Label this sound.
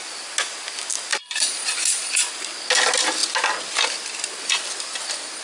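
knocking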